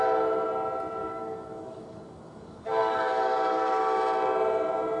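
Multi-note air horn of an NJ Transit train sounding two long blasts, the second starting about two and a half seconds in and lasting longer than the first.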